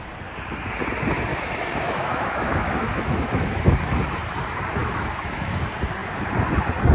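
Wind buffeting the microphone: a steady rushing with irregular low gusts, the strongest about three and a half seconds in and near the end.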